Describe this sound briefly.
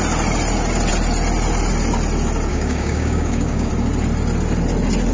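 Old tractor's engine running steadily under load, pulling a trolley heaped with soil along a dirt track.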